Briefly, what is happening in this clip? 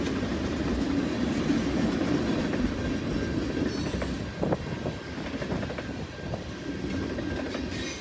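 Freight train's tank cars and covered hopper cars rolling past close by, steel wheels rumbling steadily on the rails.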